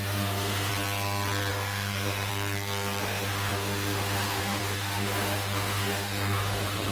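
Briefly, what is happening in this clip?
Ultrasonic cleaning bath of an MST-20 fuel-injector cleaner running: a steady electrical buzz with a strong hum under it and a hiss above, while it cleans a fuel injector submerged in cleaning fluid.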